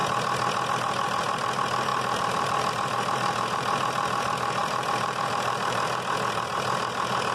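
24-valve Cummins 5.9 L inline-six turbodiesel idling steadily while its freshly silver-brazed high-pressure injection line is checked for leaks.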